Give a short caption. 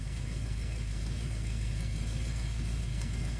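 Chevy 350 small-block V8 starting through open headers with no mufflers, catching at once on the initial timing set with the MSD distributor's magnetic pickup.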